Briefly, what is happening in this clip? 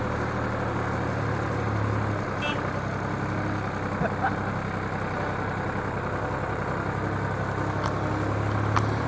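Engine of a 4x4 off-road vehicle running steadily as it drives slowly over a rough dirt forest track.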